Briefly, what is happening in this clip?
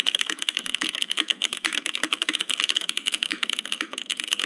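Typing on an Owlab Vento80 mechanical keyboard with stock, factory-lubed Cherry MX2A Black switches on an aluminum plate and GMK Space Cadet keycaps.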